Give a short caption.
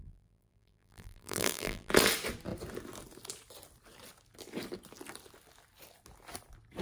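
Hands squishing, stretching and folding a large mass of glossy slime, giving wet crackling and popping clicks as air pockets burst. The crackling comes in three spells, with two brief quiet pauses between handfuls.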